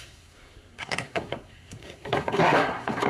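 A screwdriver working one of the hood-mounting screws on a snowmobile's plastic body panel. A few light clicks are followed, near the end, by about a second of louder scraping and rasping as the screw is turned and the tool knocks against the plastic.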